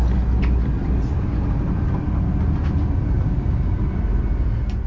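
Steady low rumble of an LNER Class 801 Azuma electric train running along the line, wheels and running gear heard from inside a vestibule, with a few faint ticks.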